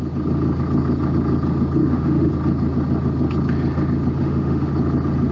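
A steady low background rumble with a faint constant hum in it, unchanging throughout, with no distinct events.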